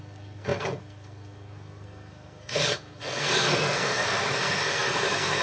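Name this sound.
power drill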